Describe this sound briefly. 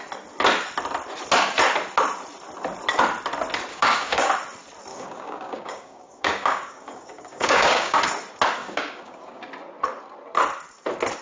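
A Showdown rally.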